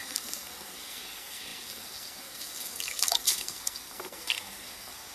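Pike splashing in the shallows at the water's edge as it is landed by hand, with light dripping and trickling water. The loudest splashes come in a quick cluster about three seconds in, with another a second later.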